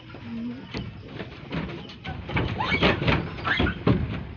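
Children squealing and laughing, with scuffling and footsteps on a wooden floor; it gets busier and louder from about two seconds in.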